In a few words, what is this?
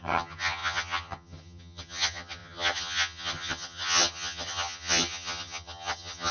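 card pack wrapper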